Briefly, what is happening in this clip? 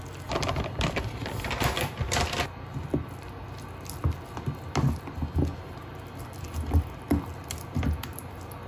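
A spoon scraping and knocking in a plastic container as kimchi pancake batter is mixed.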